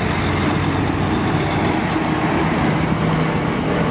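Concrete mixer truck on a city street, its diesel engine running with a steady low hum over traffic noise.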